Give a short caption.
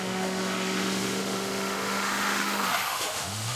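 Ford F-250 pickup doing a burnout: the engine is held at high revs while the rear tyres spin, steady.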